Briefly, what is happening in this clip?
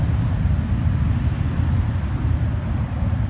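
Airliner taking off: engines at takeoff power, a deep rumbling roar with a high whine on top.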